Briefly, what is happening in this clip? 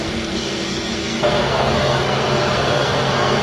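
Steady drone of machinery running in a ship's engine room, with a low hum.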